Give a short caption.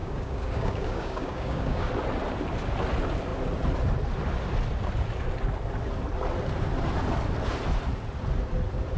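Wind buffeting the microphone over waves washing against a small fishing boat's hull at sea, with a faint steady hum underneath.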